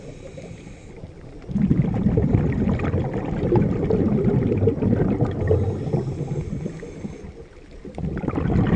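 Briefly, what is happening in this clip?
A scuba diver breathing through a regulator underwater.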